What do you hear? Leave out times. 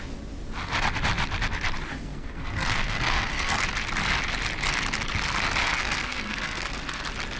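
Leather gloves rubbed against each other close to the microphone: a rustling swish that swells and fades several times.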